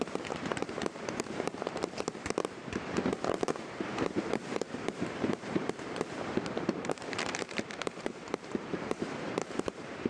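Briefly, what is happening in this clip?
Fireworks going off in a rapid, continuous barrage.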